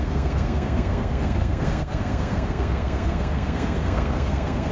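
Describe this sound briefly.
Diesel freight train running with a steady rumble and wheel clatter.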